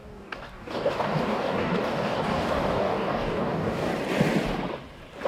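A small wave washing up the sand at the water's edge of a calm bay: a hissing wash that starts about half a second in, lasts about four seconds and fades out. A short, sharp knock or splash is heard near the end.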